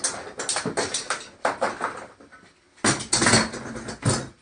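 Metal clamps clattering and clinking as they are picked up and handled, in two runs of rapid clanks with a short pause between.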